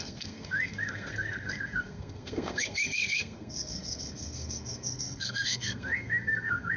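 A high, wavering whistle in two long warbling phrases, one about half a second in and one near the end. Between them come a short rising whistle and a thin, steady, higher tone.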